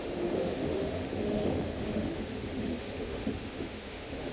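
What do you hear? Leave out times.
Heavy rain falling steadily.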